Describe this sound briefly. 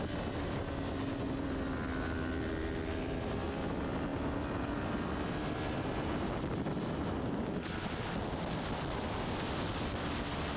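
Kawasaki Ninja 400's parallel-twin engine running hard at racing speed, its pitch rising and falling as the revs change through the corners, under heavy wind rush on the bike-mounted microphone.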